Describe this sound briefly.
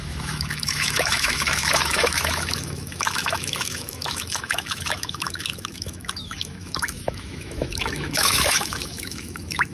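Hand moving and splashing in pond water.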